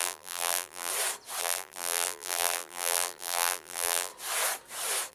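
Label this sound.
hand saw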